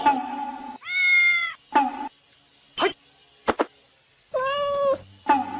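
A cat meowing: two drawn-out meows, about a second in and again about four and a half seconds in, with a few shorter chirps between them.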